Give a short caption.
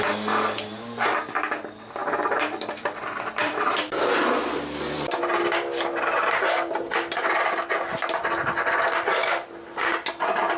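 Two-pin wooden marking gauge scratching along a hardwood board as it scribes layout lines, in repeated short scraping strokes. Wooden boards knock and clatter as they are handled on the bench.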